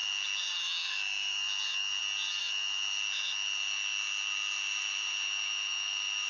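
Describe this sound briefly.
Maxstar mini rotary tool running with a steady high whine.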